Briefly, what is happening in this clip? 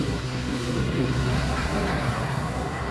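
An M62-type diesel locomotive hauling a freight train past.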